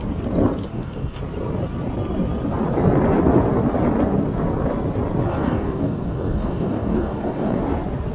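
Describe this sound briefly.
Wind buffeting the microphone of a camera riding along a street, with road rumble, a continuous low rumble.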